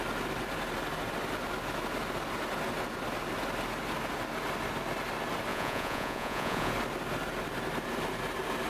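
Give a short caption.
Helicopter engine and rotors running in steady flight, heard from inside the cabin as a loud, even drone with a few steady tones in it.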